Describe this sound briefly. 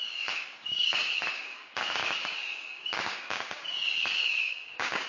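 Consumer fireworks going off in rapid succession.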